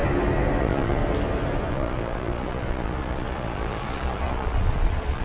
(Tunnel, Pipe structure, Monday, binaurals)